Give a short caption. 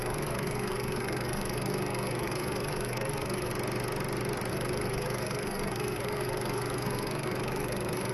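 Steady mechanical hum over an even hiss, like a machine or engine running, unchanging throughout.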